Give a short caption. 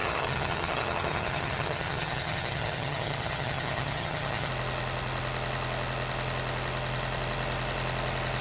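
Volkswagen Amarok's 2-litre four-cylinder turbo diesel idling steadily just after start-up, heard close in the open engine bay.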